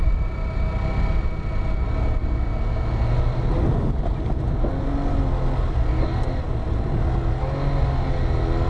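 Car engine running as it drives along a dirt track, with a rush of splashing water and mud about three and a half seconds in as it ploughs through a flooded stretch. The engine note then rises and falls as the driver works through the mud.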